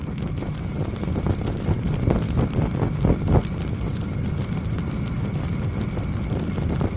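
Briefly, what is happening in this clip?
A large fire burning: a low, noisy rumble with scattered crackles that slowly grows louder.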